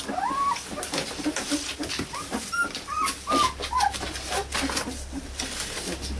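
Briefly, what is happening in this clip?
Akita puppies whimpering and yipping in many short, high calls that rise and fall in pitch as they play-wrestle, among scratching and knocking sounds.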